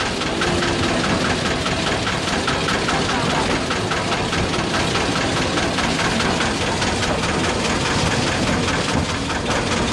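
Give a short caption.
Small narrow-gauge park-railway locomotive running steadily with its train, its engine and the cars rattling along the track in a fast, regular clatter.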